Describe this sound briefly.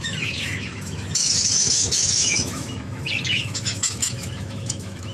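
Budgerigars chirping and chattering in short, high calls.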